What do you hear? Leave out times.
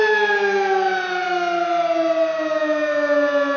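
Sentry 20V2T dual-tone rotating outdoor warning siren winding down after its steady alert tone: the tone slides slowly and evenly down in pitch and gradually fades as the rotor slows.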